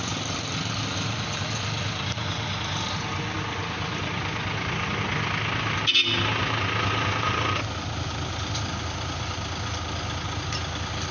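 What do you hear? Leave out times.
Diesel engine of a Mitsubishi Fuso Fighter truck running steadily as the truck creeps along at low speed.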